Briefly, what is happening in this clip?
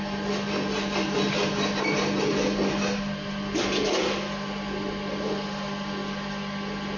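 Wood lathe running with a steady hum while a walnut blank is worked.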